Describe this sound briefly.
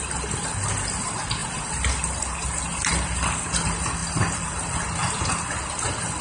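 Shallow creek babbling and trickling steadily over rocks.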